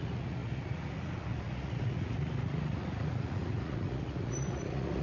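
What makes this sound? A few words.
traffic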